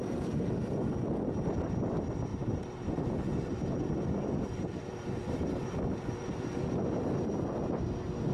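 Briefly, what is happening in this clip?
Steady loud drone of running aircraft machinery with a constant high whine over a lower hum.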